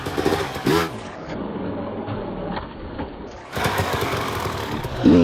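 Two-stroke dirt bike engine running, louder from about three and a half seconds in as a KTM 250 XC-W is ridden past close by.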